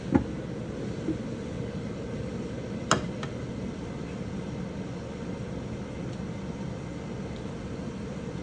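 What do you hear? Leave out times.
Chopped bacon sizzling in a wok.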